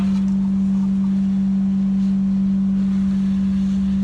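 A steady low hum at one even pitch, with no other sound.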